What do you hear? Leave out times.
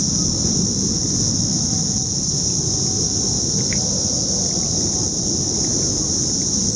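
Steady high-pitched insect chorus, with a low rumble underneath.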